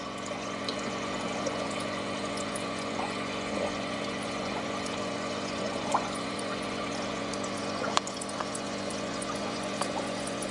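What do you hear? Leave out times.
Aquarium water trickling and bubbling over a steady hum of running tank equipment, with a few sharp little pops scattered through.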